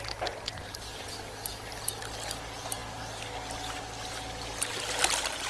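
Shallow sea water lapping and trickling, with scattered faint clicks and a steady low hum underneath.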